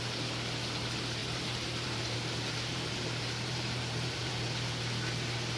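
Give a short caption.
Steady rush of water running through an aquarium system's plumbing, with a low steady pump hum.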